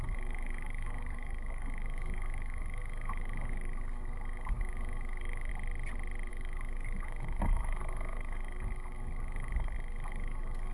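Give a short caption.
Steady low rumble and hiss aboard a small fishing boat.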